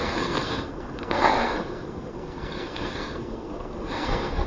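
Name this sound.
breathing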